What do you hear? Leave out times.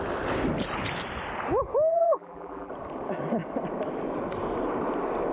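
River water rushing and splashing steadily around a small inflatable boat drifting through rough water.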